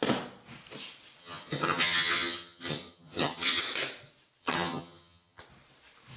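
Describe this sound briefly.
Trowel scraping and spreading thinset mortar on cement backerboard as floor tiles are laid, in irregular scraping bursts with short pauses between.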